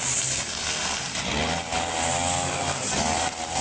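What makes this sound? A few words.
string trimmer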